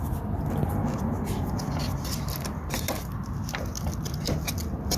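Fingers handling the plastic wiring connectors of a motorcycle headlight: rustling and fumbling with a few sharp plastic clicks.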